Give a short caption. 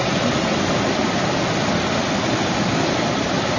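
Muddy floodwater of a river in spate rushing and breaking over a tractor and trolley stuck midstream: a steady, even rushing noise.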